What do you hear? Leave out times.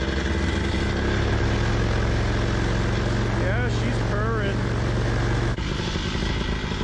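Paramotor engine running at a steady speed just before launch.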